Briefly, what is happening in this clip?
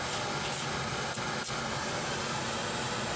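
A handheld craft heat tool blowing steadily, drying a wet coat of gesso on a paper envelope.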